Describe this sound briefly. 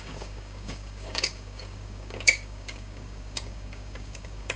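Scattered light clicks and taps.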